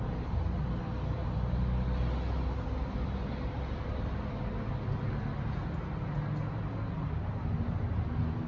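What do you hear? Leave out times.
Road traffic noise: a steady low rumble of passing vehicles.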